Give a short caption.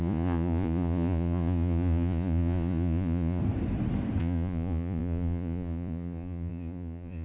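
Suburban electric train heard from its vestibule, its wheels rumbling and clattering as it slows into a station, the noise easing toward the stop.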